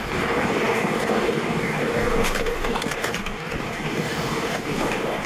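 John Deere 4100 compact tractor's three-cylinder diesel engine running steadily at low working revs, heard from the driver's seat.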